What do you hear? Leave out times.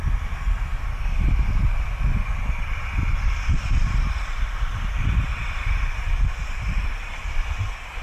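A steam locomotive hauling a rake of coaches runs along the line some way off. Wind buffets the microphone throughout in loud, irregular low gusts that largely cover the train.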